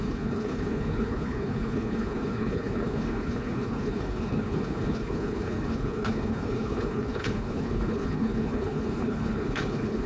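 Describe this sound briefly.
A steady low mechanical drone from a running machine, with about half a dozen sharp light clicks scattered through it from small metal parts being handled while a face plate is fitted onto a welding machine's control panel.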